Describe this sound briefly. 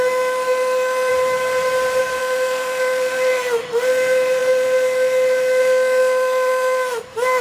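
Denver & Rio Grande Western 463's hooter steam whistle blowing a string of long blasts on one steady deep note, with a few quick toots between them; each blast sags a little in pitch as the valve opens and closes.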